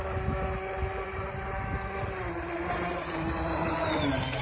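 Electric motor of a radio-controlled model boat running with a steady whine. Its pitch sags over a second or two and then jumps back up near the end. Low wind rumble underneath.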